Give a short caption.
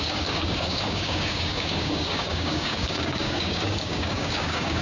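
Automatic power-cord plug crimping and insertion machine running: a steady mechanical clatter of rapid clicks from its pneumatic crimping stations and indexing conveyor.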